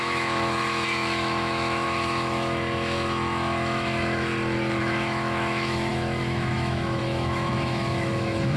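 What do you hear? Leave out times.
Holden VP Commodore's 5.0-litre V8 held at steady high revs through a long burnout, its rear tyres spinning in a cloud of smoke.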